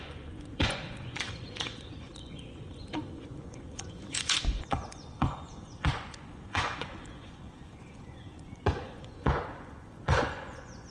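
Hatchet chopping and splitting wood on a log-round chopping block: about a dozen sharp chops at uneven intervals, some in quick pairs.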